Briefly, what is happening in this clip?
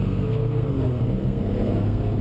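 Car engine heard from inside the cabin.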